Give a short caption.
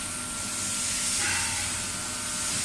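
Steady hiss with a few faint steady hum tones: the cooling fans of a powered-up enclosed laser marking machine running.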